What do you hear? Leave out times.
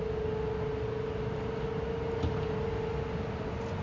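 Vintage SBB electric locomotive approaching slowly.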